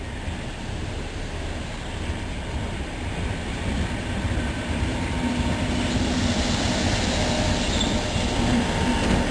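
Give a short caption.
GBRf Class 73 electro-diesel locomotive 73204 running with yellow de-icing GLV vans past the listener.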